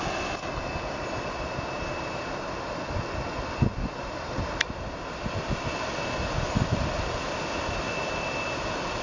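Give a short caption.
River water rushing over rock rapids and a small cascade: a steady, loud rushing. Occasional low rumbles come and go through it.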